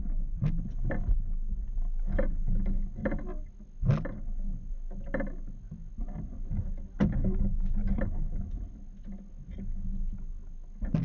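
Small fiberglass skiff drifting at sea: water slapping and knocking irregularly against the hull over a steady low rumble.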